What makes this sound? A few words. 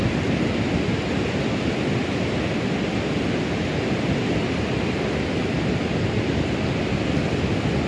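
river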